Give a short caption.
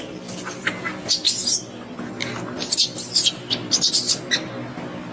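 Infant macaque squeaking in short, very high-pitched bursts with curling pitch.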